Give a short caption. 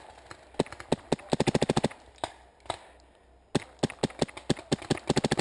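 Paintball markers firing: scattered single shots and several rapid strings of shots in quick succession.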